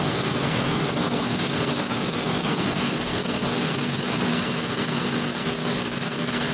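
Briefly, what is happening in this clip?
Handheld fiber laser welder running a seam along a metal corner joint: a steady high hiss over a steady machine hum.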